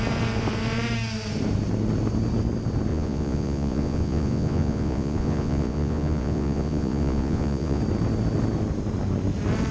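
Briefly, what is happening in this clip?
Aton drone's motors and propellers whirring steadily, heard up close from on board, with wind buffeting the microphone.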